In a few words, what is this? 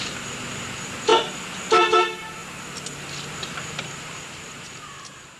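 car horn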